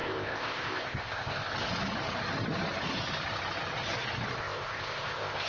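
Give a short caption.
Bulldozer's diesel engine running steadily, with scattered metallic clanks and knocks.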